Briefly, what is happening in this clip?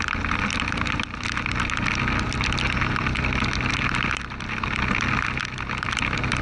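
Heavy rain pelting the camera housing as a dense, continuous crackle of drops, over the low steady running of the ATV's engine.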